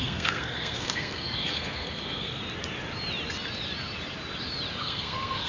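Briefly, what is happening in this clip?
Woodland ambience with birds chirping: many short, repeated rising-and-falling notes over a steady outdoor background rush.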